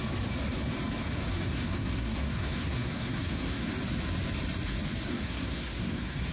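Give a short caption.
Antonov An-225 Mriya's six Progress D-18T turbofan engines running at taxi power as the aircraft rolls past: a steady, loud jet rumble and hiss.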